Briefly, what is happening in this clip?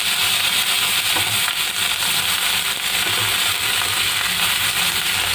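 Grated ginger with cumin seeds and asafoetida sizzling in hot oil in a nonstick frying pan while being stirred with a silicone spatula: a steady frying hiss.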